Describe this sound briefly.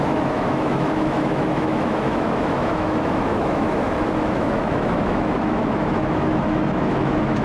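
A cargo ship's engine and machinery noise heard on deck: a steady, loud drone with a low hum in it.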